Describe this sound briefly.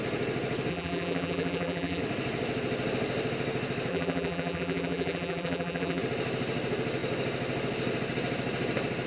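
Engine of a Wood-Mizer LT15 portable bandsaw mill running steadily, with no cutting sound.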